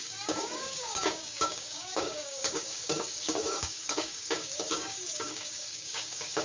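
Cubes of meat sizzling in hot oil in a wok as they are browned, while a metal utensil stirs them, scraping and knocking against the pan every half second or so, with short squeaks as it drags across the surface.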